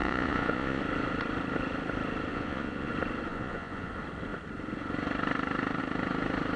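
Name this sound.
motorcycle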